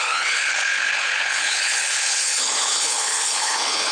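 Evolution brushless sliding mitre saw spinning up with a rising whine, then cutting at an angle through a length of tanalised timber, and winding down with a falling whine near the end.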